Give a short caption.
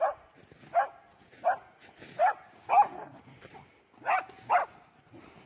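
A dog barking repeatedly in excited play: short, sharp barks, often two in quick succession.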